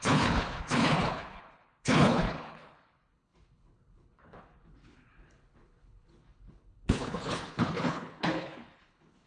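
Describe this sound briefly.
Pneumatic impact wrench bumped in a quick series of about seven short bursts.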